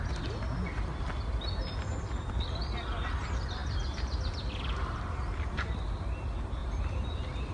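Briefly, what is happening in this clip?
Several songbirds singing and chirping, short high phrases and trills one after another, over a low steady rumble.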